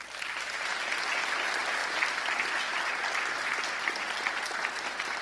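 Congregation applauding, a steady patter of many hands clapping that gradually fades toward the end.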